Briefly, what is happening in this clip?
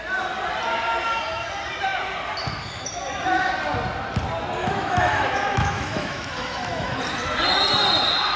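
A basketball being dribbled on a gym floor, with repeated thumps, under the voices of players and spectators calling out.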